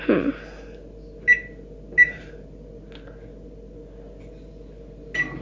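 Whirlpool microwave keypad beeping as its buttons are pressed to set the cooking time: three short, high single beeps, two of them less than a second apart about a second in, and one near the end.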